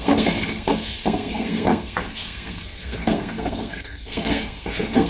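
Wooden spoon stirring a thick prawn curry in a clay pot, knocking and scraping against the pot several times.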